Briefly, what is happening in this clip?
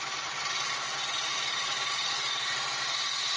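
Wood lathe running while a gouge cuts into a spinning spalted walnut blank.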